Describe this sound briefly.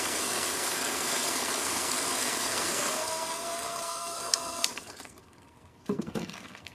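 Ooklee battery-powered portable shower pump running with a faint whine, and water spraying from its handheld shower head into a plastic tub.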